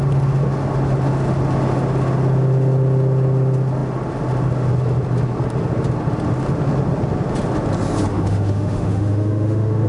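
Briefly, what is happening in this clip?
Shelby GT500 V8 engine heard from inside the cabin at speed on a race track, its pitch climbing slowly under sustained throttle.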